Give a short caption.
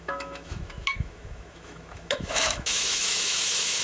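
Pressure canner venting.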